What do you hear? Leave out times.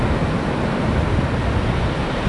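Fairly large ocean surf breaking and washing up a sandy beach in a continuous rush.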